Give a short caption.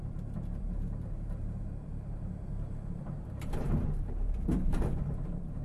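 Busan Blue Line Park sky capsule rumbling steadily as it runs along its elevated rail track, with scattered knocks and rattles.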